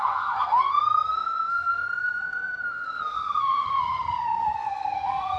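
Emergency vehicle siren: about a second of rapid up-and-down yelps, then a long wail that rises, holds, slowly falls and starts rising again near the end.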